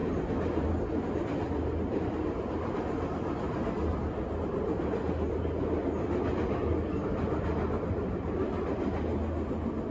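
Moscow Metro Ezh3 subway car running, heard from inside the passenger saloon: steady, loud noise of the wheels on the rails with a low hum beneath.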